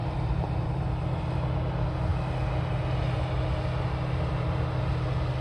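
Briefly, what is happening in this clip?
Older New Holland combine harvester running steadily while cutting wheat: a constant engine and threshing drone with a steady low hum.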